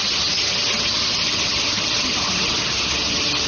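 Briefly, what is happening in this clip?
Steady hiss and drone of a running long-bar induction hardening and tempering line.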